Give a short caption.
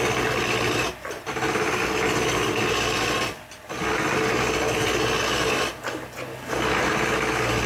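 A cow being milked by hand.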